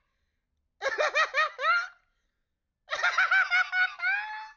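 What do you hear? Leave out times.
A man laughing in six separate short takes with silent gaps between them, each a quick run of pulsing laugh syllables.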